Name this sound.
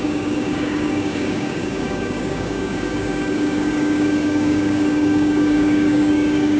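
CNC router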